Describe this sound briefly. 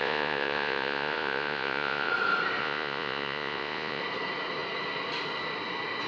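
Bucharest metro M5 train decelerating into a station and stopping: the running noise of wheels and traction gear fades as it slows.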